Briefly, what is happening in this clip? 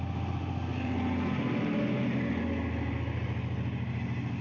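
Diesel locomotives of Egyptian passenger trains sounding their horns in repeated blasts over the steady drone of their engines. After a cut, a train passes with engine and wheel noise, the drone dipping and rising in pitch as it goes by.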